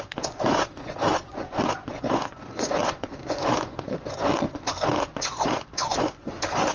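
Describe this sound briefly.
Close-miked chewing of crushed shaved ice.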